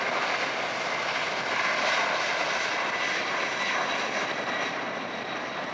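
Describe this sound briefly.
KC-767 tanker's twin turbofan engines at takeoff power during the takeoff roll and climb-out.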